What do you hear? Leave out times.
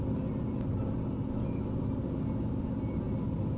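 Fiat Ducato van's 160 hp diesel engine and tyre noise heard from inside the cab while driving steadily at low speed.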